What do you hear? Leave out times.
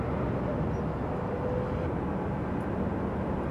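Steady distant rumble of electric trains moving along the line and through the rail yard, heard as an even outdoor roar with no distinct clanks or horns.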